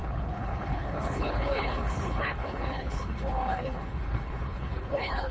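Steady low rumble of a car driving, heard from inside the cabin, with a woman's voice coming and going over it.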